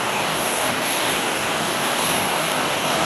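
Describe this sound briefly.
Steady jet engine noise from a Lufthansa Airbus A380's four Rolls-Royce Trent 900 engines at low thrust as the airliner slows and taxis after landing.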